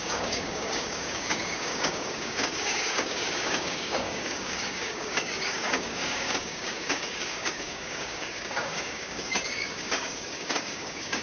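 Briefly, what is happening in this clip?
Stone hopper cars of a long freight train rolling past close by: a steady clatter of steel wheels over the rail joints, thick with sharp clicks and knocks.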